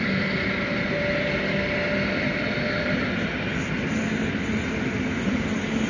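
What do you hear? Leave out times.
Two coupled EN57 electric multiple units run past, with wheels on the rails and traction motors running.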